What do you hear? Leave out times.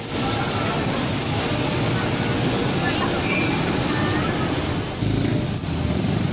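Busy street ambience: steady road traffic from cars and motorcycles, with people's voices mixed in.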